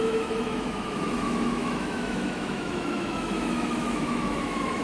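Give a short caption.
Madrid Metro train pulling into the platform and braking: a whine that falls steadily in pitch.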